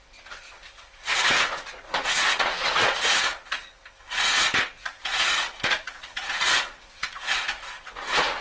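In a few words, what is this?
inspection camera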